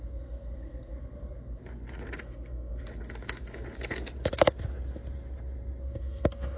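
Low steady room hum with scattered light clicks and rattles, and a few sharper clicks about halfway through.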